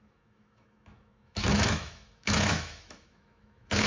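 Cordless drill driving a screw through a window clip into the plastic wall of a hunting blind, in three short bursts: two brief ones, then a longer one near the end.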